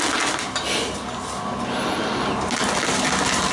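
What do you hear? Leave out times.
Shaving brush (Yaqi Timberwolf 26 mm) churning soap lather in a glazed ceramic scuttle.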